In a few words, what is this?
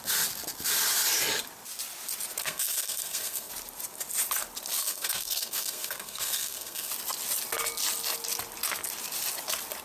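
apple slicing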